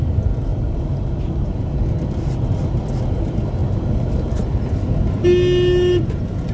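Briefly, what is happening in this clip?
Car moving slowly over a rough, muddy dirt road, heard from inside the cabin as a steady low engine and road rumble.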